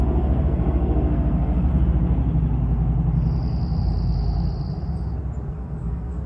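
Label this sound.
ambient rumble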